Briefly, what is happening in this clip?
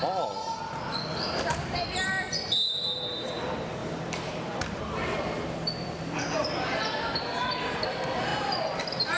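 A basketball bouncing on a hardwood gym floor during play, amid indistinct calls and voices of players and spectators, with many short knocks throughout.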